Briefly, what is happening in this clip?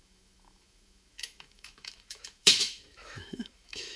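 Hand tools at work on the motorcycle's air intake: scattered clicks and taps of a screwdriver on the tube bolts.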